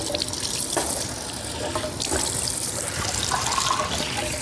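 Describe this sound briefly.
Bathroom sink tap running steadily while hands splash and wash under it.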